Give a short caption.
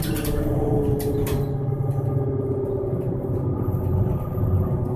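Inside the passenger cabin of an Ikarus 412 trolleybus: the electric traction motor whines as the bus pulls away.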